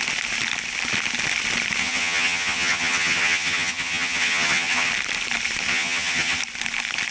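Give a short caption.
Water spraying and raining down inside a dam outlet: a steady, dense spatter of drops with a crackling hiss.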